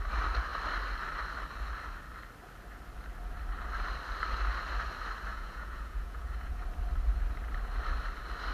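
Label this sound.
skis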